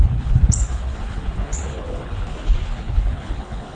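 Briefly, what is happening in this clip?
Northern cardinal chip calls.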